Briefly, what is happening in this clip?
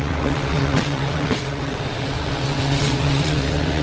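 Train wheels clicking over rail joints at speed, heard from an open window of a moving coach.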